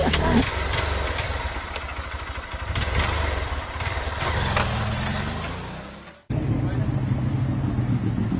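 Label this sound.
traffic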